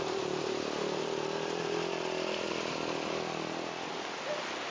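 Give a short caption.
A motorcycle engine riding through floodwater, its pitch swelling and easing as it approaches and passes, over a steady rush of water.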